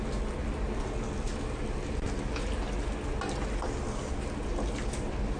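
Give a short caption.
Minced meat and sliced onions frying in oil in a steel kadhai, sizzling steadily with faint scattered pops.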